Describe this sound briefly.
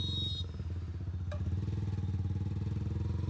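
Motorcycle engine running under way, its pitch rising and falling through gear changes.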